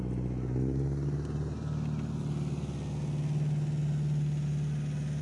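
An engine running steadily nearby, a loud low hum whose pitch shifts slightly about half a second in and then holds steady.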